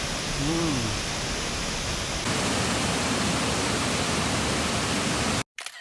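Wachirathan Waterfall's steady rush of falling water, a dense even noise that gets louder about two and a half seconds in and cuts off abruptly near the end.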